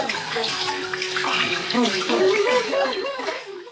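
A young child's voice babbling and cooing in a wavering pitch over a faint hiss, fading out near the end.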